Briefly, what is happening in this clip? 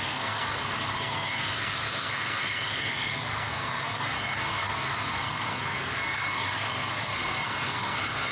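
Handheld hair dryer blowing steadily with a thin, high motor whine, drying freshly sprayed leather lacquer; its level swells a little as it is moved over the seat.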